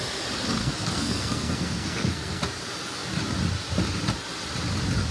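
Shark Navigator Lift-Away Professional vacuum cleaner running in canister mode: a steady motor hiss, with a low rumble that rises and falls as the floor nozzle is pushed over a hardwood floor. A couple of light knocks come in the middle.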